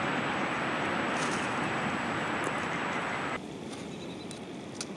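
Steady rushing outdoor background noise that cuts off abruptly about three and a half seconds in, leaving a quieter background with a few faint, short high clicks.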